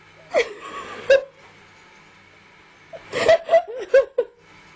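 A person laughing in two bouts: a short laugh about half a second in, then a run of several quick chuckles in the second half.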